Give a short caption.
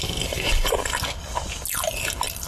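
Close-miked eating sounds: wet chewing, smacking and biting of sauce-covered fries, with some crunchy bites.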